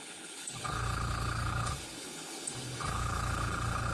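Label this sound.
airbrush compressor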